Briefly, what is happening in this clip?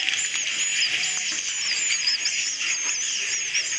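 Dense chorus of edible-nest swiftlets: many overlapping high twittering chirps over a fast, continuous clicking.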